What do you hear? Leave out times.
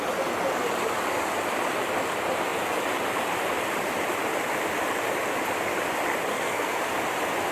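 Rushing stream water.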